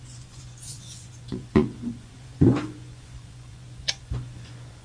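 A few faint clicks and taps from a plastic screen-protector applicator frame being eased off a phone, over a low steady hum.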